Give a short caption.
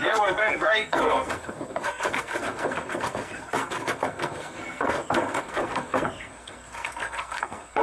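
Chopping herbs on a wooden cutting board with a handmade ulu knife: a run of irregular sharp knocks as the blade strikes the board.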